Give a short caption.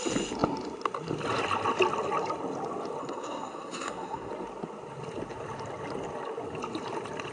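Scuba regulator breathing heard underwater: four inhalations, each a brief hissing rush, with gurgling, crackling exhalation bubbles in between.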